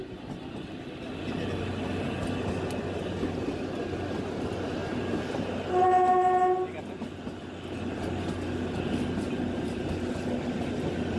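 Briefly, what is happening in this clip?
Kalka–Shimla narrow-gauge train running, with a steady drone and the clatter of its wheels on the rails.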